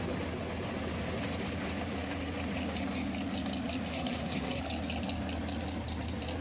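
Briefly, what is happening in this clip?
Classic cars' engines idling and rolling slowly past close by. The running is loud and steady, with a deep low tone.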